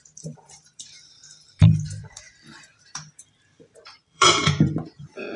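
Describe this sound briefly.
Mealtime eating sounds.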